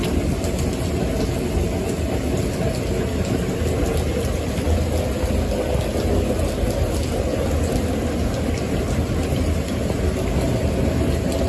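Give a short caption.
Steady heavy rain falling on paving.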